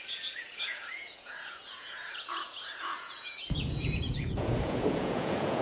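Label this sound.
bird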